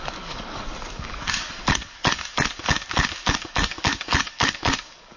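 Airsoft gun firing a quick string of about eleven single shots, three or four a second, each a sharp crack.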